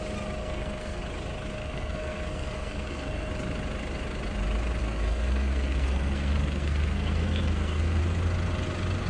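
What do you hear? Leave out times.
Isuzu 600P truck's diesel engine running at idle to drive the hydraulic aerial boom.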